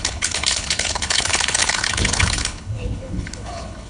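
A paint dropper bottle being handled: a quick run of small plastic clicks and rattles for about two and a half seconds, then fainter sounds.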